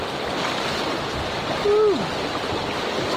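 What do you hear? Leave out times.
Shallow river rapids rushing steadily over a rocky bed.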